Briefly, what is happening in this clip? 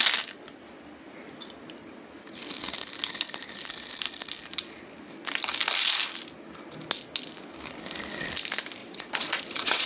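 Utility knife blade scraping and shaving a bar of soap, in repeated crisp scraping strokes with short pauses between, the soap flaking off in shavings.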